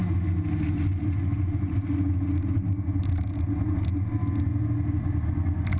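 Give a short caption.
A 1991 Mazda Miata's 1.6-litre four-cylinder engine with its stock exhaust, running continuously as the car is driven at speed on a race track, heard from inside the cabin along with road and wind noise.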